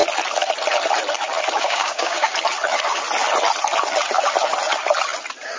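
Muddy water sloshing and splashing in a bucket as a hand vigorously scrubs a plastic toy mask under the surface, a continuous churning splash that dies down just before the end.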